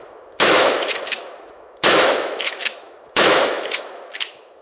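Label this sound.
shotgun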